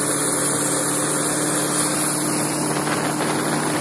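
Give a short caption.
Rebuilt Chrysler 318 poly V8 inboard of a wooden racing runabout running under way, with a steady rush of water and wind over the hull.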